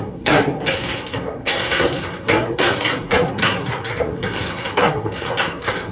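Hand wrench turning and clinking against the steel nuts and bolts that hold the handle to a Cub Cadet chipper shredder's sheet-metal hopper, as the fasteners are unthreaded: a faint run of irregular metal clicks and small knocks, several a second.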